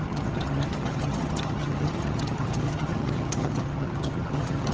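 Silicone whisk beating mayonnaise and pickle juice in a stainless steel bowl: a steady wet stirring with scattered light ticks of the wires against the metal.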